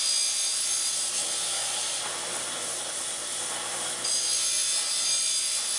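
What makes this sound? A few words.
belt sander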